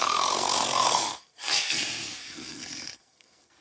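A man snoring: two long snores, the first the louder, the second trailing off about three seconds in.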